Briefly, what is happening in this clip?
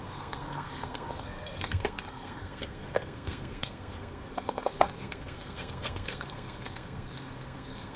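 Small, irregular clicks and taps of a precision screwdriver turning small screws in a wooden box as it is handled, over a high twittering chirp that comes and goes.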